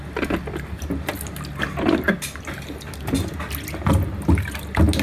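Water sloshing and splashing as hands rub and swish apples and bell peppers around in a sink full of bicarbonate-of-soda wash water, with a few dull knocks near the end.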